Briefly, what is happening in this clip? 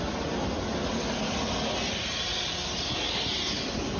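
Steady loud machinery noise, a low rumble under a hiss, from construction equipment running at a shotcrete site.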